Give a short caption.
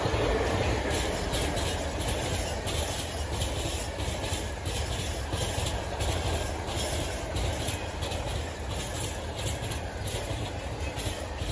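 A long freight train of high-sided open wagons passing close by.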